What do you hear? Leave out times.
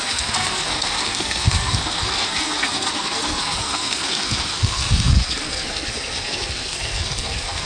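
Shallow water running and trickling in a concrete channel, with splashes from two golden retrievers wading through it.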